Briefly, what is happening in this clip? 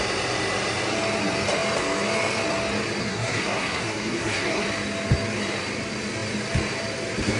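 Corded upright vacuum cleaner running on carpet.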